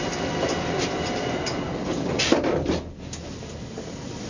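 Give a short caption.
1972 Kone Asea Graham inclined elevator car running along its track, a steady hum with a few steady tones.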